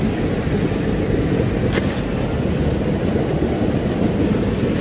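Steady low rumble of wind buffeting the microphone on an open shore, with two faint clicks, about two seconds in and near the end.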